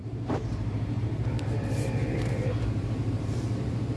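A steady low rumbling hum over a light hiss, with a soft knock about half a second in.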